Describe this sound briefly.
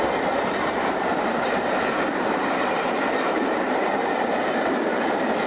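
Steam-hauled passenger train passing close by at speed, its coaches clattering over the rail joints.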